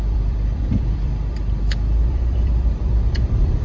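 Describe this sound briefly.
Car engine idling, heard as a steady low rumble inside the cabin, with a few faint clicks.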